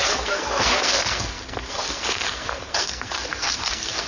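Footsteps and rustling of a file of people walking along a forest trail carrying loads, with faint voices in the first second or so.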